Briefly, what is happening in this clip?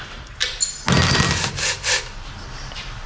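Scattered knocks and thuds of objects being handled in a small room.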